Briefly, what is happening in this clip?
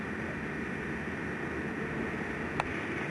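Steady, unbroken noise of a ship under way, its engine hum blended with wind and rushing water, with a few faint clicks.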